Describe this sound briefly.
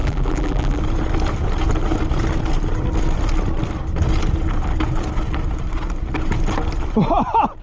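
Mountain bike riding fast down a dirt and rock forest trail, heard from a camera on the bike: loud rushing wind on the microphone with rattles and knocks from the bike over roots and rocks.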